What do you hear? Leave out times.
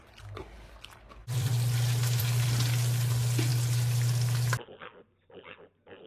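Pigs grunting in a run of short clips spliced together, the background changing abruptly at each cut.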